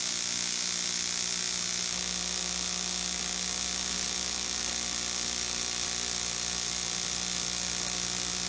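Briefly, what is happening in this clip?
Steady electrical hum with many evenly spaced overtones over a high hiss: the background buzz of an old off-air videotape recording, with no programme sound.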